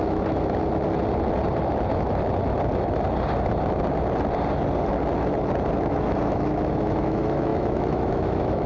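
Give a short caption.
Motorcycle riding at road speed: heavy wind noise on the bike-mounted microphone over the KTM 950 SMR's V-twin engine.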